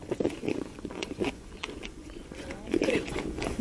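Handling noise from a clear plastic tackle box and its lure and snap-clip packets: soft rustling and light clicks, with two sharp clicks in the middle.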